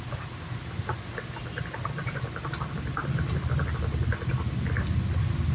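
A person gulping soy milk straight from a carton: a run of small, irregular swallowing clicks over a low steady hum.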